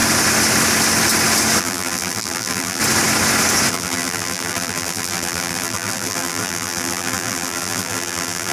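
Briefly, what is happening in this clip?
Threshing machine running at steady speed while threshing cumin: a continuous mechanical drone with a steady hum that does not change.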